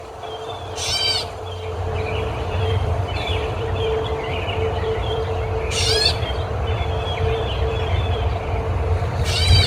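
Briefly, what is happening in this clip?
Catbird squawking.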